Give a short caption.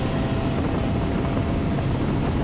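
Porsche 956 race car's twin-turbo flat-six engine heard onboard, running hard through the gears.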